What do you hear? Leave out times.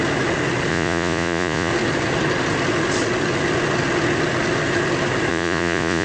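Gravity-feed spray gun hissing as it sprays paint onto a motorcycle fuel tank, over a steady motor hum.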